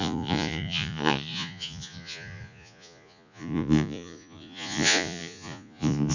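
Key being worked into the exterior door lock of an Iveco Crossway bus and turned to lock it: a series of sharp metallic clicks and scrapes, with the other keys on the ring jangling. A low hum comes and goes a few times in between.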